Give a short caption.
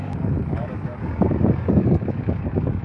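Diesel engine of a JCB backhoe loader running steadily.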